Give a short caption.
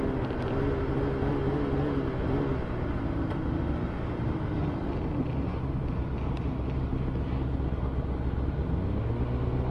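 Polaris two-stroke snowmobile engine running under way on a trail.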